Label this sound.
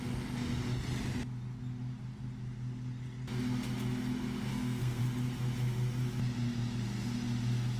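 riding mower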